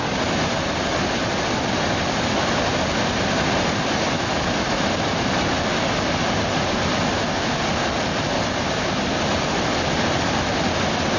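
Whitewater pouring over a small river waterfall: a steady, loud rush of water.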